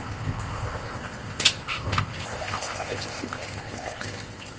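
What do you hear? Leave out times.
LG Twin Wash Mini washer running its wash cycle, with water rushing and sloshing steadily in the tub.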